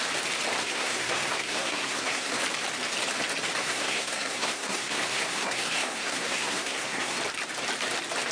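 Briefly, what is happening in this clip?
Hailstones pelting down in a heavy hailstorm: a dense, steady clatter of countless small impacts.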